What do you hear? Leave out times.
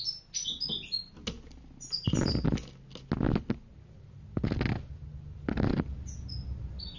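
A caged European goldfinch twittering in short, high chirps, with several dull thumps as it flutters close to the microphone.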